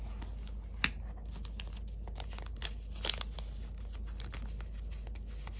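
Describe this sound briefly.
Paper craft pieces and a plastic pocket being handled: soft paper rustling and crinkling, with scattered sharp taps and clicks, over a steady low hum.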